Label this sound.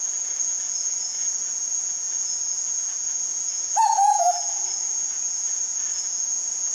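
cuckoo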